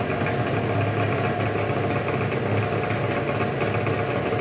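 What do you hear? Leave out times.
Two Polaris two-stroke triple-cylinder snowmobile engines, a modified 680 and a 600, idling together steadily.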